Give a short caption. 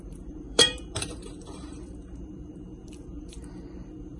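Metal spoon knocking and clinking against a metal cooking pot as minced meat is spooned out in layers onto rice.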